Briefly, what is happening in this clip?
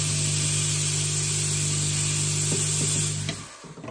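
Steam wand of a Milesto Irina double-boiler espresso machine being purged after steaming milk.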